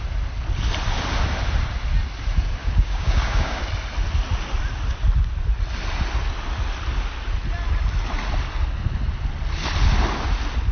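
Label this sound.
waves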